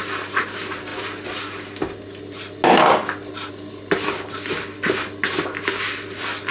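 Wooden spoon stirring flour into a dry, crumbly mixture in a plastic mixing bowl: short scrapes and knocks against the bowl, with one louder knock about two and a half seconds in.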